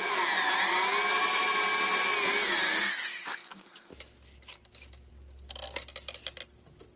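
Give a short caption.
Handheld electric drill boring a small hole through a flattened steel fork.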